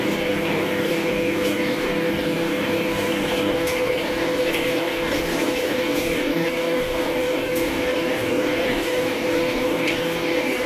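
Steady mechanical hum of a running kitchen appliance, holding a few level tones; one lower tone drops out about four seconds in. A few faint light taps sound over it.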